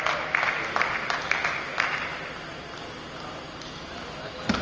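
Table tennis ball clicking sharply against table and bats, over a faint hiss in the hall that dies away about halfway. A dull thump, the loudest sound, comes near the end.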